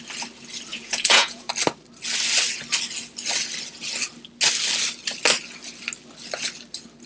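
Plastic bubble wrap crinkling and rustling as it is pulled open and unwrapped by hand, with a few sharp crackles, the loudest about a second in.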